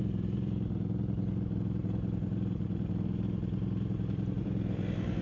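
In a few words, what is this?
ATV engine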